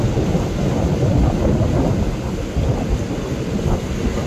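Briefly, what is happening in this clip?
Wind buffeting the microphone aboard a fishing boat underway in rough sea, an uneven rumble mixed with the rush of choppy waves and the low hum of the boat's engine.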